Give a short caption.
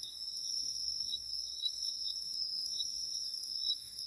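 A night chorus of crickets and other insects trilling steadily at several pitches at once, the highest a shrill hiss-like band.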